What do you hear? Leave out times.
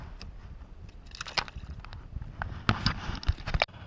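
Handling noise from a freshly caught sea bass being held and let go by hand.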